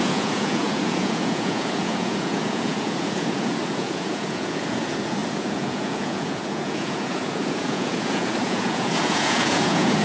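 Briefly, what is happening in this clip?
Ocean surf breaking and washing in foam over shoreline rocks.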